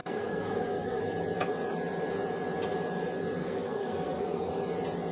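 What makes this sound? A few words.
power tool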